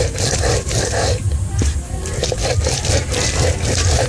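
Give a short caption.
Stone roller rubbed back and forth on a flat grinding stone (shil-nora), grinding garlic and red chilli into paste.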